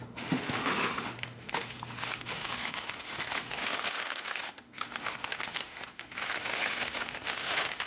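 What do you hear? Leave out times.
Packing paper and plastic wrapping crinkling and rustling in irregular bursts as lab glassware is unwrapped by hand, over a faint steady hum.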